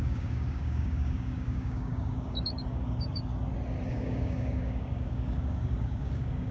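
Steady low rumble with a constant low hum underneath, and two brief high chirps about two and three seconds in.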